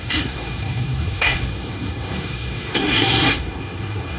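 Metal ladle scraping against the steel wok while scooping sauce out into a bowl: three scrapes, a short one at the start, a sharp one about one and a half seconds in, and a longer one around three seconds in.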